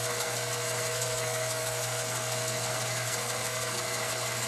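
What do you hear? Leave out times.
Milling machine running steadily.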